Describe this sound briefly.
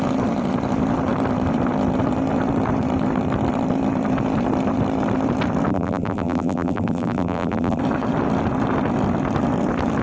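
Small motorcycle engine running steadily at cruising speed with a constant hum, over the rush of road and wind noise.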